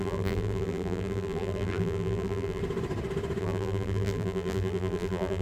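A steady machine hum holding one constant tone over a low rumble, with a few faint clicks.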